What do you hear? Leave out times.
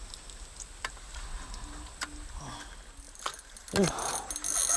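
Spinning reel being cranked in short spells, its gears whirring and ticking.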